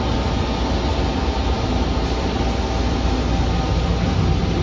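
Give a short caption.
Automated people-mover tram running along its guideway, heard from inside the car: a steady low rumble with a faint constant whine.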